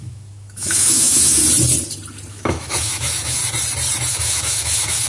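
Water runs in a short hiss for about a second, then a Nagura stone is rubbed back and forth on a lapping plate in quick, even strokes, about three a second: the Nagura being flattened.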